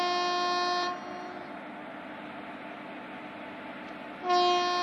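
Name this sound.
train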